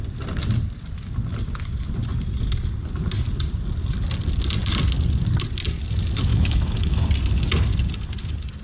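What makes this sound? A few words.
wind, boat trolley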